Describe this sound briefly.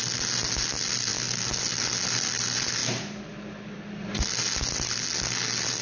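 MIG (GMAW) welding arc on steel, fed with 0.035 in ER70S-6 wire, running with a steady crackle.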